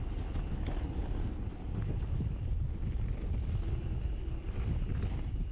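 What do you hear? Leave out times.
Mountain bike riding fast down a dirt flow trail: wind buffets the riding camera's microphone over the steady rumble of tyres on packed dirt, with frequent clicks and knocks as the bike rattles over bumps.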